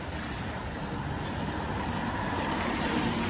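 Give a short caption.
Steady rain on a city street.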